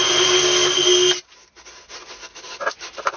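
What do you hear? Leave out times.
Scroll saw running steadily with a high whine, its blade cutting through a stack of plywood sheets.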